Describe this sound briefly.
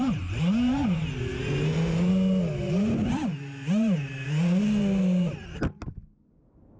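Motors and three-blade 5-inch props of an FPV quadcopter (EMAX LiteSpec 2207 2400 KV) whining, the pitch swinging up and down quickly with the throttle.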